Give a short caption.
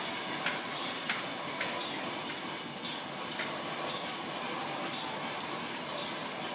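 Steam-powered line-shaft machine shop running: a small steam engine driving overhead line shafts and flat belts that turn lathes and a drill press. A steady mechanical whir and hiss with faint, irregular ticks.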